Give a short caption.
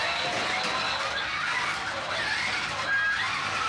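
Radio-controlled toy off-road truck driving on carpet, its sound whining and gliding up and down in pitch with the throttle.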